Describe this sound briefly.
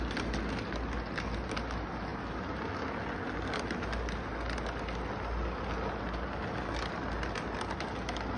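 Toy freight train cars rolling round a model railway track.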